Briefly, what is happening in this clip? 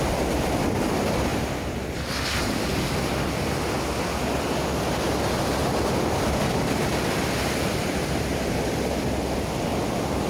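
Small surf breaking and washing up a sandy beach.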